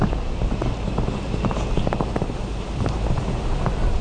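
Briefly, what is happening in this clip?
Wind buffeting the camera's microphone in a constant low rumble, with faint distant voices over it.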